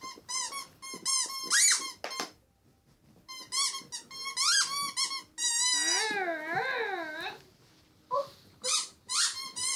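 Squeaky dog toys squeezed over and over, giving runs of short, high squeaks with a brief pause about two and a half seconds in. A longer, wavering squeal sounds a little past the middle.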